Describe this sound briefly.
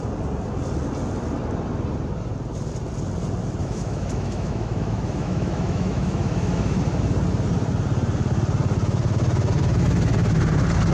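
Motor traffic passing: a steady hum of vehicles.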